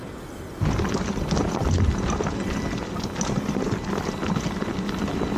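Electric unicycle riding fast over a rocky dirt trail: a dense run of irregular knocks, rattles and crunches from the tyre on stones, over a steady low hum. It sets in suddenly about half a second in and stops abruptly at the end.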